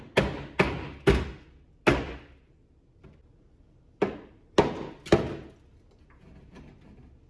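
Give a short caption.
Claw hammer striking a built-in wooden shelf and counter unit, knocking it apart for demolition.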